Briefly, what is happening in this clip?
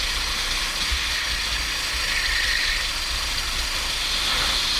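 Racing kart engine running at speed on track, heavily mixed with wind buffeting on the microphone.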